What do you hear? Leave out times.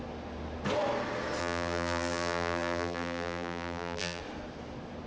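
Metal lathe running with a boring bar cutting inside the spinning metal part.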